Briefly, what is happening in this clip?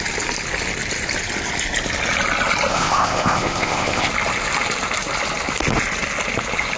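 Borewell irrigation water trickling and running steadily from a pipe into field channels.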